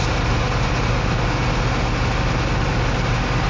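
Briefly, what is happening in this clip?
Fire engine's engine running steadily, a constant low hum that does not change.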